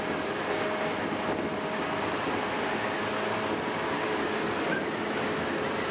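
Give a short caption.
Tokyu 8500 series electric train running at a steady speed, heard from its motored front car: an even hum and whine from the traction motors and gears, held at a nearly constant pitch, over the rumble of wheels on rail.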